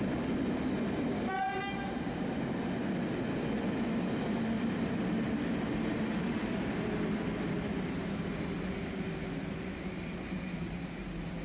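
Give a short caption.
A train passing.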